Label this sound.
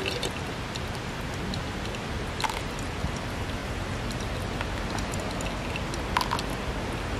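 pouring water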